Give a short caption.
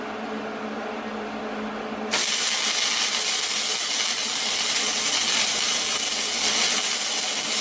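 Wire-feed welder arc crackling steadily as a weld bead is run on a steel go-kart frame bracket.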